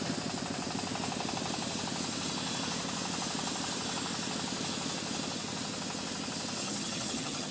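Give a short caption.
Band sawmill running steadily, its blade sawing through a waru (sea hibiscus) log, a machine drone under a dense hiss from the cut.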